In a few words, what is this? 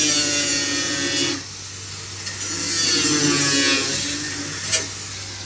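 angle grinder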